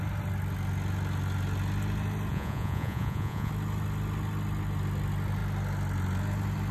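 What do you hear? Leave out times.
Diesel engine of heavy earthmoving machinery running steadily.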